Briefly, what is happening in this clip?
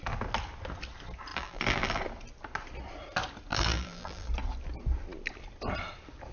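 Eating sounds: wooden chopsticks and a spoon clicking and scraping against a plastic takeout container as creamy noodles are picked up, with chewing. The sounds come as scattered sharp clicks.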